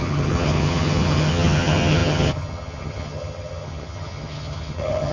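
Wind buffeting the microphone, which cuts off abruptly about two and a half seconds in. Then comes a quieter outdoor background in which two short, even-pitched calls sound about a second and a half apart, the second a little louder.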